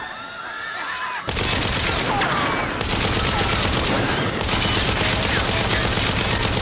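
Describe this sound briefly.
Heavy gunfire.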